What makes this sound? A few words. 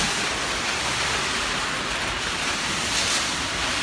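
wind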